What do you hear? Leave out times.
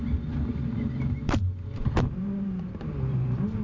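Street traffic: vehicle engines running with a steady hum.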